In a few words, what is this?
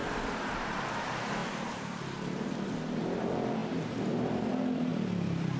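car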